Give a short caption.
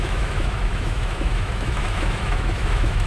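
Heavy rain drumming on a car's roof and windshield, heard inside the cabin over the low rumble of the car driving on a wet road.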